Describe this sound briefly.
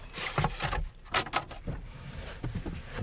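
Irregular rustling, scraping and knocks of handling: a cardboard box being shifted about and a tall rubber boot being pulled on.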